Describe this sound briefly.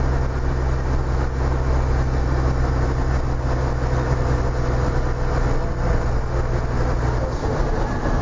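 Diesel engine of an East Lancs Lolyne double-decker bus, heard from inside the bus, running at a steady idle with a deep, even hum.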